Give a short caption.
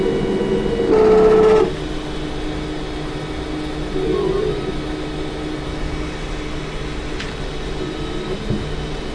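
Panospace FDM 3D printer running as it lays down its first layer, a raft: the stepper motors whine in several steady tones that shift as the print head changes moves.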